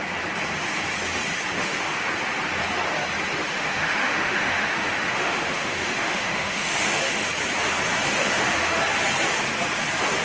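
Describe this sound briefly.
Snack frying production line running: a steady, even machinery noise from the fryer and its conveyors, with no distinct knocks or rhythm.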